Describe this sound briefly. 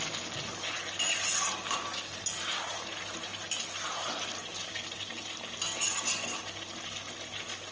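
Chicken and potato curry sizzling as it is fried down in a metal pan, with a spatula stirring and scraping through it and now and then clinking against the pan.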